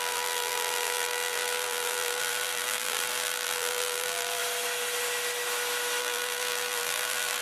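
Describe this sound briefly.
Homemade gantry CNC router cutting a sheet: the spindle runs steadily with its bit routing through the material, while motor whines shift and come and go as the gantry moves along the cut.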